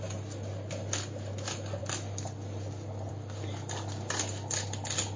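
Kitchen knife cutting a whitefish fillet away from the backbone: faint, irregular scratchy ticks as the blade passes over the bones.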